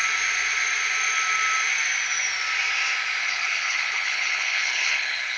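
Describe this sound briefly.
ESU LokSound sound decoder in an HO-scale model of an SNCF BB 67300 diesel locomotive, playing a diesel engine sound through its small speaker together with the rolling of a long rake of wagons on the track.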